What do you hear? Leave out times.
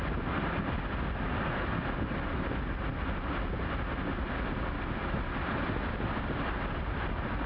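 Steady road and wind noise from inside a moving car.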